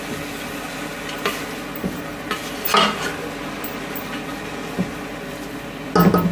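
A spatula stirring chopped mustard greens in a metal stockpot: scattered light clicks, one sharp knock against the pot about three seconds in, and a quick run of knocks near the end.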